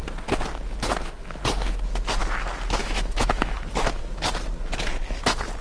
sonopoetic path, Maribor, Slovenia - walking poem, drops of life
snow, steps, spoken words, whisperings, small stream, distant traffic noise